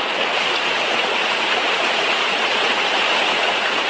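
Small rocky forest stream rushing steadily over stones and little cascades.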